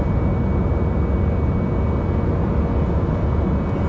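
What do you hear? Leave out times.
Steady cabin noise of an Embraer E195 in flight: a low drone of its turbofan engines and the airflow around the fuselage, heard from inside the passenger cabin.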